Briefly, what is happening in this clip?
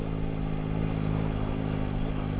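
Yamaha Tracer 9 GT's 890 cc three-cylinder engine running under way with wind noise on the microphone. Its pitch rises and falls with the throttle.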